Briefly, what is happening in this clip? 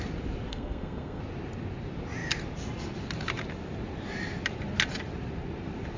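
Small clicks and taps of a diecast model car being handled in the fingers, ending with two loud knocks as it is set down among other diecast models in a plastic tub.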